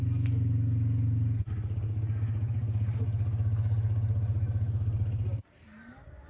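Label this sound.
car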